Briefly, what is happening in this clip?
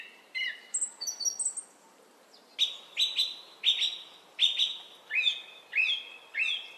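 Songbirds chirping.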